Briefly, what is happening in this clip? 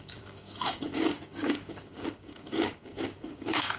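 Frozen shaved ice crunched and chewed in the mouth at close range: a dense run of irregular crackling crunches.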